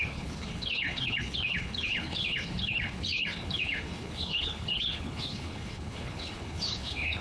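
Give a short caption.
Songbirds singing: quick runs of high, downward-sweeping chirps, phrase after phrase.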